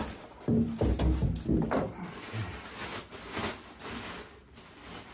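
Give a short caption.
Stretch-film plastic wrapping crinkling and rustling in irregular bursts as a wrapped metal part is pulled out and handled.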